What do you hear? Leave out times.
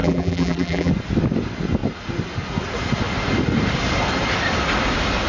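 Double-headed freight train passing: two SBB Re 6/6 electric locomotives with an uneven rumble.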